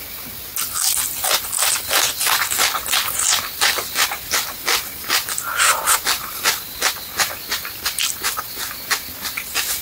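Close-up chewing of a mouthful of pork and rice: wet mouth clicks and smacks at about two or three a second, starting about half a second in and growing softer near the end.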